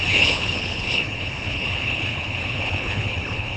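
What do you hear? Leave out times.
Wind rushing over an action camera's microphone while kiteboarding on open sea, with water hissing under the board. A steady high hiss runs throughout.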